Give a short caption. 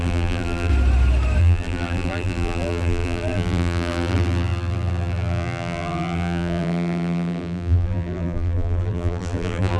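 Supercharged engine of a 1967 Pontiac LeMans running.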